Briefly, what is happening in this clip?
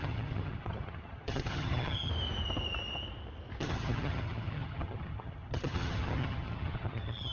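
Daytime fireworks.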